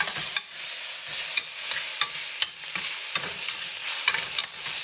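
Baby kale sizzling in olive oil in a stainless steel pan as it cooks down, tossed with metal tongs that click sharply against the pan several times.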